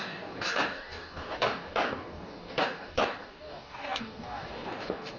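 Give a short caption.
Pistol shots fired in a rapid course of fire, dozens of them, many in quick pairs, with short breaks while the shooter moves between positions. A brief metallic ring follows a few of the shots.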